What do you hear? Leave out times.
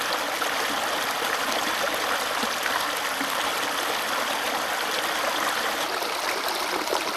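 Small forest brook rushing and splashing over mossy rocks in a little cascade, a steady water sound.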